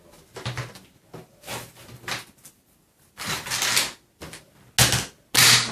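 Hard plastic clicking and scraping as the lid of a polyethylene berley pot is taken off and put back on: a string of short knocks, a longer scrape about three seconds in, and the loudest knocks near the end as the lid goes back on.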